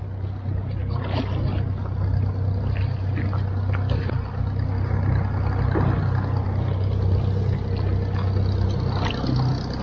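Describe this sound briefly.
Small fishing boat's engine running steadily at low speed, with water rushing and splashing along the hull.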